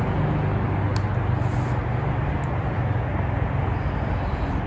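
Steady low rumble and hiss of outdoor background noise, with no distinct events.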